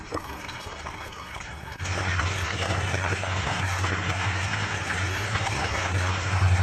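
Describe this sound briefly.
Small shallow creek running over stones and leaves, a steady trickling and babbling flow.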